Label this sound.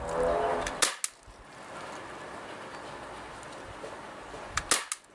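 air pistol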